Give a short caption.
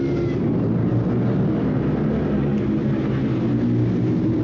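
Small four-stroke engines of mini shifter ATVs racing laps, their pitch rising and falling again and again as they accelerate, shift gears and back off for the turns.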